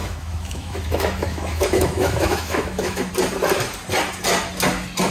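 A dog's claws clicking and tapping on a hard floor as she walks about, in irregular ticks a few times a second.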